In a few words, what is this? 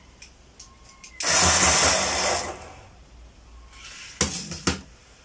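toy car motor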